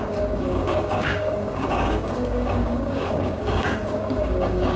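Kitchen knife cutting a hard block of palm sugar on a wooden cutting board: irregular knocks and scrapes as the blade presses through and hits the board.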